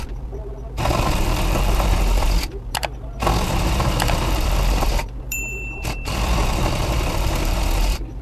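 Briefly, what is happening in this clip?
A handheld electric tufting gun runs in bursts, rapidly punching yarn through the tufting cloth as it is steered along an outline.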